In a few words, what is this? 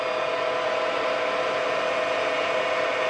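lathe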